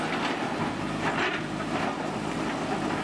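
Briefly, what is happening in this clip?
JCB 3DX backhoe loader's diesel engine running steadily under load while the backhoe works, with rocks knocking and clattering now and then as stone is scooped and dumped.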